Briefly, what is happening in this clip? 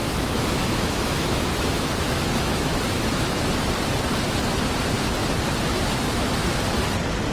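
Spillway outflow rushing and churning as white water.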